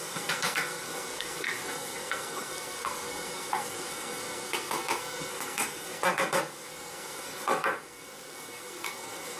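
Irregular sharp taps and clicks of a small hand-held sand-casting core box being handled and knocked, some in quick clusters, over a steady hum.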